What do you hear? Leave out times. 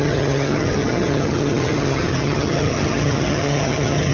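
Foam party foam cannon running, a steady droning hum with people's voices in the background.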